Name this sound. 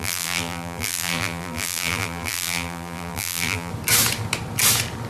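spray bottle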